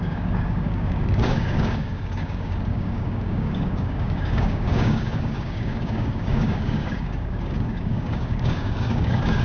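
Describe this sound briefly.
City bus's diesel engine and drivetrain running steadily as it drives along a winding road, heard from inside the cabin near the driver.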